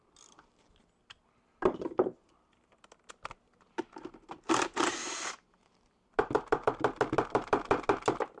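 Hand ratchet backing a nut off a motorcycle engine's motor-mount stud. There are a few sharp metal clicks and a short rasp, then about two seconds of even ratchet clicking, about seven clicks a second.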